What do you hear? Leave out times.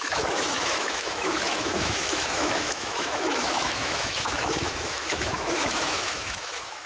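Wind buffeting the microphone over water washing against a kayak's hull as it glides.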